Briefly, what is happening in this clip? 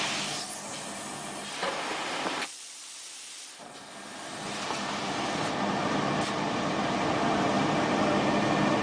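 Cup vacuum forming machine running: a steady mechanical noise with faint hum, broken several times by loud hisses of compressed air.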